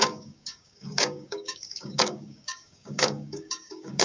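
Garo long barrel drums (dama) beaten by hand in a steady dance rhythm: a strong, deep stroke about once a second with lighter strokes in between.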